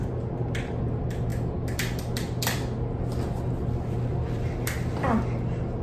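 Scattered sharp clicks and cracks of crab-leg shells being broken and picked apart, with a short falling squeak about four and a half seconds in. A low steady hum runs underneath.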